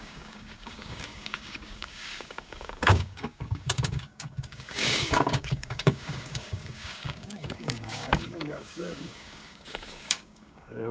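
Low, indistinct voices and laughter close to the microphone, mixed with scattered handling clicks and knocks. The loudest is a sharp knock about three seconds in.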